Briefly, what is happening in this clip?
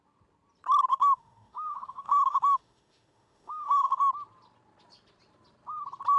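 Zebra dove (perkutut) singing: about a dozen loud cooing phrases, with quieter rapid trilling notes running between them.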